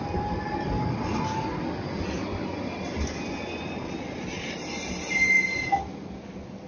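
Modern electric low-floor tram running past on its rails and pulling away, its sound fading as it recedes. About four and a half seconds in there is a brief high wheel squeal.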